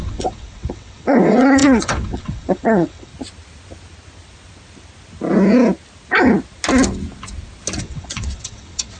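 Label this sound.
dog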